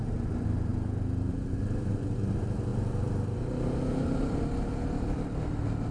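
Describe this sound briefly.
Motorcycle engine running at a steady cruise.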